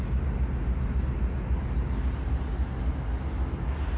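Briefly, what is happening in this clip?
Steady low drone of a CSX freight train's diesel locomotive running, heard from beside the stopped cars, with a flickering low rumble underneath.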